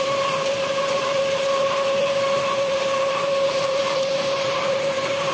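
Overhead belt conveyor running with a steady whine while gravel pours off its end into a truck trailer with a constant rushing noise.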